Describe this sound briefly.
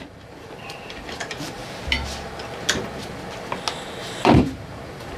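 Hand work on a motorcycle tire clamped in a manual tire changer: scattered light clicks and knocks.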